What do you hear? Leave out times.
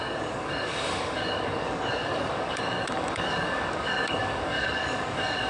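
GE diesel freight locomotives, an ET44AH leading a CW40-8, approaching and growing steadily louder.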